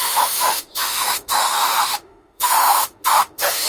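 Aerosol can of brake cleaner sprayed in a series of about six short hissing bursts, with a brief pause a little past halfway, as the bare rear wheel hub is cleaned.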